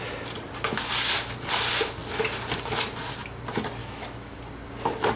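Handling noise of a cardboard box and a fabric pouch being moved and rubbed by hand: a few short rustling scrapes in the first half, then scattered light taps.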